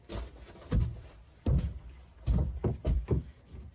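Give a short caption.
Irregular clunks and knocks of hard objects being handled, about a dozen in all.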